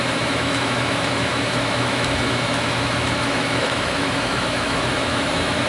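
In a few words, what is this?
welding arc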